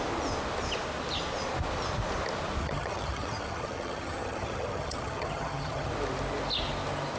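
Small garden birds chirping in short, high notes, with a few sharp taps as a blue tit pecks at seed on a wooden feeder tray.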